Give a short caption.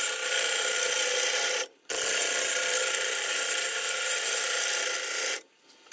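A turning tool cutting into a spinning eucalyptus burl blank on a wood lathe: a loud, rough scraping hiss of wood being cut away.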